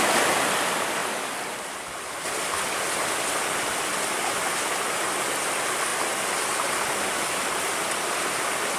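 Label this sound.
river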